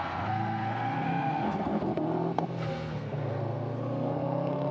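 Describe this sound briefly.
Autocross car driven hard through a cone course, its engine revving up and down between gears and corners.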